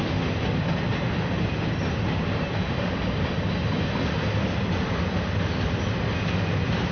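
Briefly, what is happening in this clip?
Double-stack intermodal freight train's loaded well cars rolling past, a steady rumble of steel wheels on rail with a few faint clicks.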